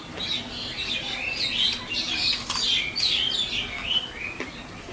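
Small birds chirping, a quick run of short rising and falling chirps that is loudest in the middle and dies away near the end.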